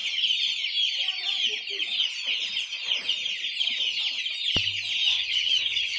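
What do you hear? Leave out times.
A large flock of young chicks peeping without pause, a dense chorus of many overlapping high-pitched cheeps.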